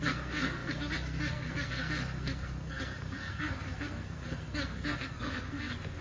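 Domestic fowl calling: many short calls overlapping in quick succession.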